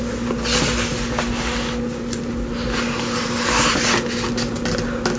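A page of a photo book being turned by hand: two paper swishes, then a couple of sharp ticks about four and a half seconds in.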